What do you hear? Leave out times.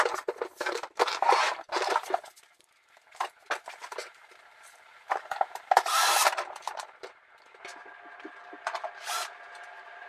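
Screwdriver work and handling of the M-Audio Hammer 88 keyboard's plastic casing and keybed during reassembly: irregular bursts of clicks, scrapes and rattles with short pauses between them.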